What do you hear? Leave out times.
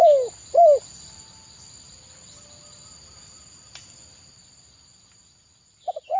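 Spotted dove (tekukur) cooing.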